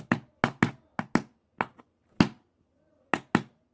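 Tap shoes striking a board on the floor: about a dozen sharp taps in an uneven rhythm, many in quick pairs, with a pause about two and a half seconds in before two more taps.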